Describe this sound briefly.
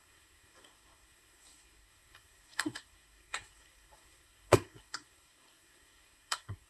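Bernina electric sewing machine stitching in short runs.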